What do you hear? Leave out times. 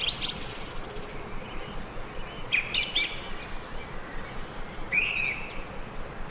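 Mixed wild birdsong: many birds give short high chirps and quick trills throughout.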